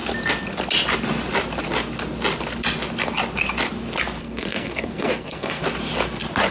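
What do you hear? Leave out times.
Close-up chewing of crunchy food.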